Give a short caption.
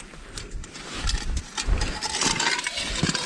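Hand-hauling a set line up through a slush-filled hole in the ice.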